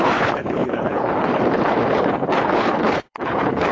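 Strong mountain wind buffeting the camera microphone, a steady rumbling roar that drops out for an instant a little over three seconds in.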